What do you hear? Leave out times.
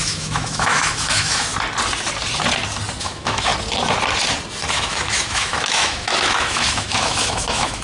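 A sheet of white paper rustling and crinkling as it is handled and folded by hand, in uneven bursts with a few sharper crackles.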